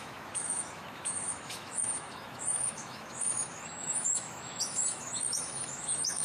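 Songbirds chirping in many quick, high-pitched calls over a steady hum of city noise, in an unfiltered Earth recording. The chirping grows busier in the second half.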